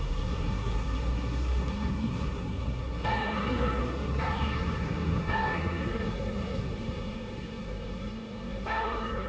Saint Laurent dAigouze - Place de la République.
The Bells, minidisc recording from 1999.